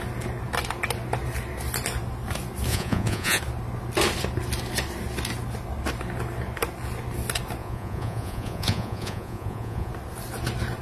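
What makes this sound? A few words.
clicks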